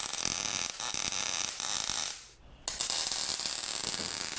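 MIG (wire-feed) welder arc crackling and hissing as tack welds are laid. The arc stops about two seconds in, strikes again half a second later, and cuts off just before the end.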